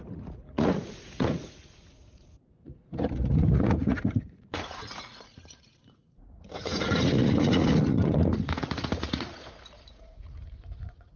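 Colour-filled glass bottles and jars shattering as they hit the ground after being dropped from a height, one drop after another: two sharp crashes, then longer crunching shatters, with quick glass clinking near the end.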